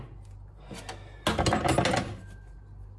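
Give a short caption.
Kitchen items handled and set down on a countertop.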